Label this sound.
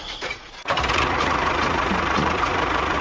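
engine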